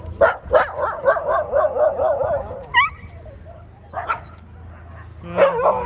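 Street dogs barking and yelping in an agitated commotion, with a fast-wavering cry early on and a long, steady howl starting about five and a half seconds in.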